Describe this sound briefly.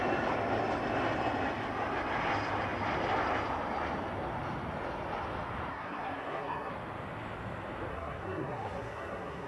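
Learjet 60 business jet's twin turbofan engines on landing approach.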